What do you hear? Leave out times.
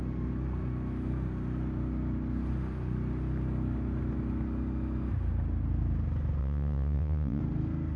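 Off-road vehicle engine running steadily under way, its pitch shifting a few times as the throttle changes.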